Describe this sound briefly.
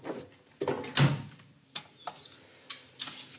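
Tools and metal parts clinking and knocking during work on a car: irregular sharp clicks with a few louder knocks.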